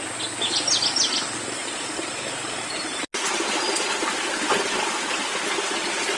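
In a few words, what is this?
ambient noise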